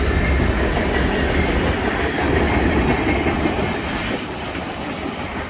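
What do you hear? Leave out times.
Empty tank cars of a freight oil train rolling past on the rails.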